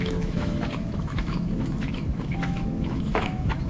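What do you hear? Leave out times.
Close-miked eating: a mouthful of sausage dipped in cheddar cheese sauce being chewed, with many short wet clicks and smacks.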